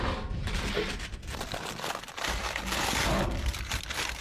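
Aluminium foil crinkling and rustling as it is handled and pressed, in a continuous crackle of small crackles, with a heavy thump at the start.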